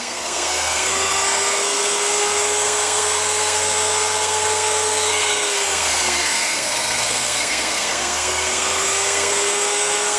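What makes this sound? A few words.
table saw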